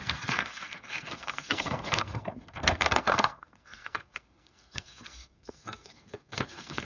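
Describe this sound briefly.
Sheet of wrapping paper being folded and creased by hand.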